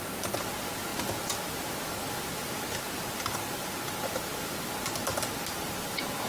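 Typing on a Lenovo C330 Chromebook's laptop keyboard: sharp key clicks in short, irregular runs over a steady background hiss.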